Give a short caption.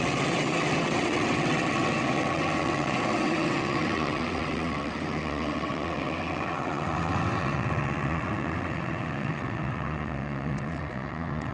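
City transit bus pulling away and driving past.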